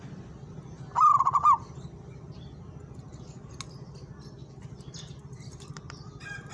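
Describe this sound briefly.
Zebra dove cooing.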